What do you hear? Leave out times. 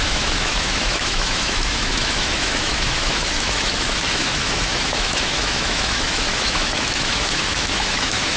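Steady rain falling, an even hiss with many single drops ticking through it.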